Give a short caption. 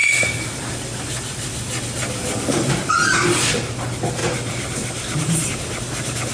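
Marker scribbling on paper as a child colours in.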